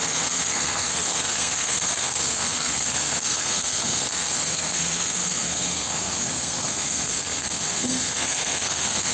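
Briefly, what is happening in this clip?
Tomato, onion and fried eggplant mixture sizzling in a nonstick frying pan while a spatula stirs it, with a steady hiss.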